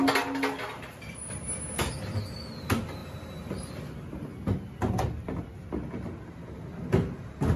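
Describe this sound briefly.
Rear-loader garbage truck at work.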